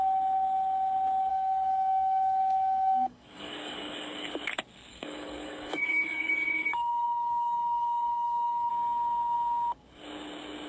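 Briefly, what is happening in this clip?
Fire station dispatch alert tones over the station speakers.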